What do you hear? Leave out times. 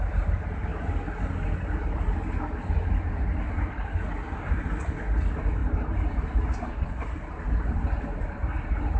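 Steady low rumble of a vehicle's engine with road noise, heard from inside the cab while it crawls through a flooded road.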